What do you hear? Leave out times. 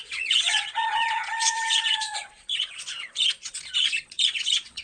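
A flock of budgerigars chattering in rapid, continuous warbling chirps.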